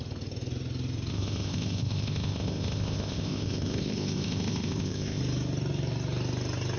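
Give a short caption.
An engine running steadily.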